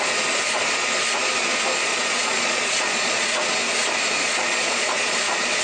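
Homemade CNC router milling an aluminium plate: a steady hiss from the spindle and cutter with a thin high whine, and light ticks about every half second.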